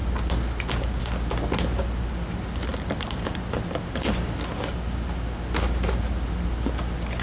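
Scattered soft taps, clicks and paper rustling from hands pressing and smoothing glued magazine cutouts onto a spiral-bound journal page, with one sharper click about four seconds in. A low steady hum runs underneath.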